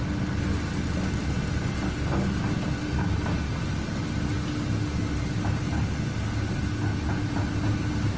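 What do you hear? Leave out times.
Commercial meat mixer-grinder's electric motor running steadily with an even hum, grinding seasoned beef into sausage meat.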